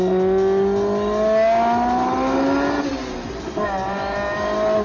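Honda B16B 1.6-litre VTEC inline-four of a Civic Type R, breathing through a Mugen 4-1 header and twin-loop exhaust, pulling hard with the revs climbing steadily for about three seconds. The pitch drops sharply at a gear change, jumps up and falls again about a second later, then sinks slowly near the end as the car eases off.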